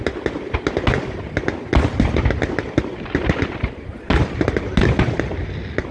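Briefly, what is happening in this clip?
Fireworks display.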